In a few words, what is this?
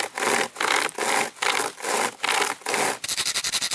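pocket chainsaw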